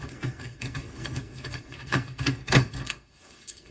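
Screwdriver unscrewing a motherboard mounting screw from the steel case: a run of small irregular clicks and scrapes that stops about three seconds in, followed by one more light click.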